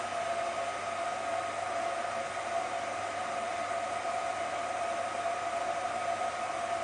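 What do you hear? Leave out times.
Cine film projector running: a steady mechanical drone with a constant pitched hum.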